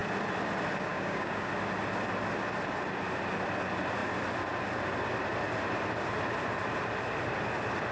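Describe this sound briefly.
KiHa 40 diesel railcar's engine idling steadily, heard close alongside the standing train.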